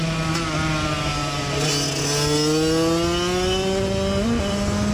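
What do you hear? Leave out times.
Kawasaki KX85's two-stroke single-cylinder engine under racing load, heard from on the bike.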